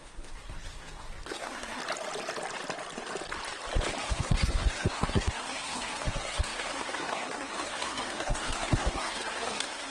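River water flowing and trickling, with a few low splashing knocks around the middle as a large fish is rinsed in it. The sound changes abruptly about a second in.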